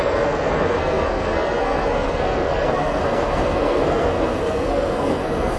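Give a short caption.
Regio 2n (Z 57000) electric multiple unit running at line speed, heard from the driver's cab: a loud, steady rumble of wheels and running gear.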